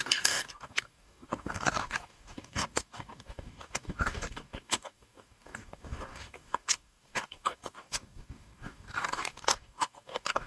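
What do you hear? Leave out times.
Eating sounds from braised bone marrow and the meat around it: chewing, with an irregular run of sharp wet mouth smacks and crunches as the marrow is bitten and sucked from the cut bone end.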